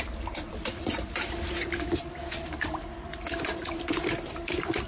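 Newfoundland puppy lapping and splashing water in a stainless steel bowl: a fast, uneven run of wet clicks and slaps.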